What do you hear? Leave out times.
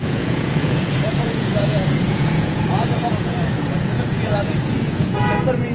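Steady roadside traffic noise with people talking.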